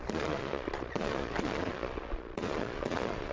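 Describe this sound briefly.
Consumer firework batteries firing.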